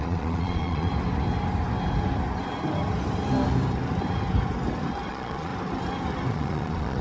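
Heavy dump truck running steadily while its hydraulic hoist raises the tipper bed: a continuous, even engine and hydraulic drone.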